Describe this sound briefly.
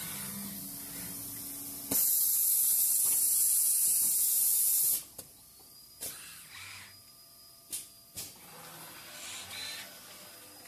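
Pneumatic equipment of an automated wiring-harness robot cell working: scattered sharp clicks and short air hisses.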